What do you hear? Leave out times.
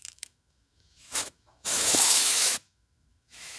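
Kinetic sand crumbling and tearing as handfuls are pulled apart.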